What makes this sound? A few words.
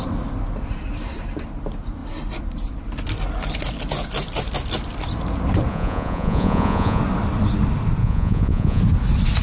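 outdoor ambience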